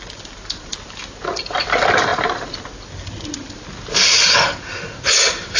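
Weightlifter breathing hard between squat reps: a faint strained exhale about one and a half seconds in, then a long hissing breath followed by four short, sharp breaths about half a second apart.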